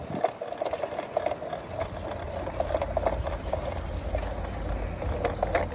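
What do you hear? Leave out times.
Garden-railway train, a small locomotive pushing a parcel van, rolling along the track: quick irregular clicking and clattering of wheels on the rails.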